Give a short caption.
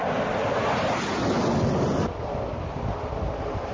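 Jet engine roar of a Dassault Rafale M at full power on a carrier's steam catapult.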